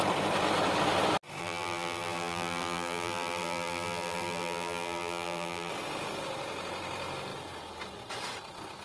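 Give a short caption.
Sonalika DI-750 III tractor's diesel engine running steadily under load as it drives a rotavator through dry soil, the engine hum mixed with the churning noise of the tiller.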